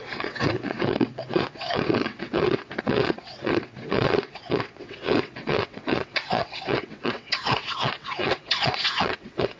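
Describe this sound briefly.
Close-miked crunching and chewing of a crisp, gourd-shaped cookie.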